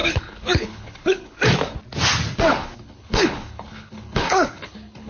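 A quick series of thuds, about two a second, several of them paired with a short pitched sound that falls away.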